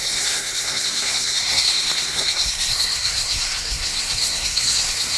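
Insects trilling steadily: a high, rapid, evenly pulsing chirr, with a few low handling thumps in the second half.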